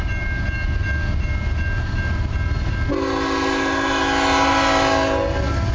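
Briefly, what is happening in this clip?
Approaching BNSF ET44C4 diesel locomotive sounding its multi-chime horn for a grade crossing.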